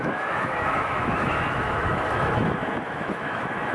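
Jet engines of a KC-10 Extender tanker, three General Electric CF6 turbofans, running at low thrust as the aircraft taxis and turns onto the runway. A steady rumble carries a high whine that slowly rises in pitch.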